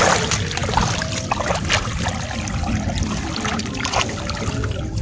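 Shallow muddy water sloshing and splashing as hands grope through it for fish, with a short splash about once a second over a steady trickle of water.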